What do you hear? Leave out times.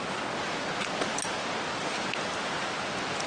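Scissors snipping: a handful of short, sharp clicks as the blades close, trimming the ends of the tarred bank line stitching at a leather pouch, with some faint handling rustle.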